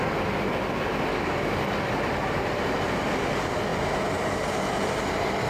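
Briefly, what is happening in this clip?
Shinkansen E5 series train accelerating, its electric traction motors giving a steady rising whine over the running noise as it picks up speed.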